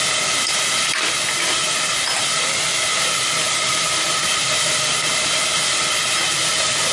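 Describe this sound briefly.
Steady steam hiss from the blower of a 2-inch scale Burrell traction engine model, drawing its coal fire.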